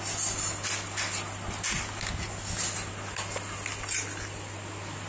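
Small cardboard packaging being handled and opened by hand: scattered light scrapes, rustles and clicks, over a steady low hum.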